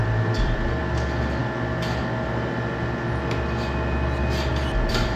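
A steady background hum holding several fixed tones, with a few faint clicks and rustles as the microphone and its cable are handled on the boom arm.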